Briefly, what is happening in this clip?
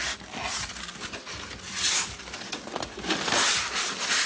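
Packaging being handled.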